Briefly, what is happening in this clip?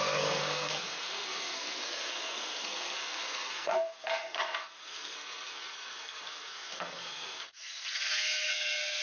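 Power saws cutting pallet wood.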